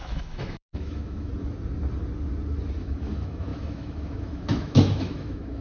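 A steady low rumble with a few light knocks, and one loud knock about four and a half seconds in.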